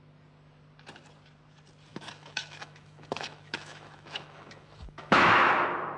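A few light clicks and knocks, then a single loud gunshot about five seconds in, with a ringing tail that dies away over about a second.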